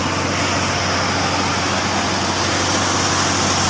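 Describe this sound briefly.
Heavy diesel engines of an asphalt paver and a dump truck running steadily, a constant low drone that does not change.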